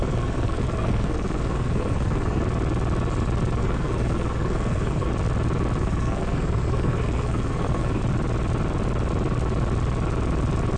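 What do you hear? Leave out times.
Helicopter in flight heard from inside its cabin: a steady low rotor and engine drone with a faint constant whine above it.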